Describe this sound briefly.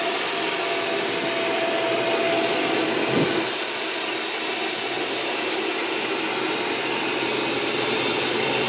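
Fendt tractor engine running steadily as it pulls a multi-row seed planter across a field: an even mechanical drone with a few held whining tones.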